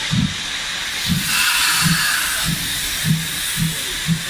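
Steam locomotive No. 262 getting under way: exhaust chuffs coming ever faster, from about one a second to about two a second, over a steady hiss of steam that swells a second or two in.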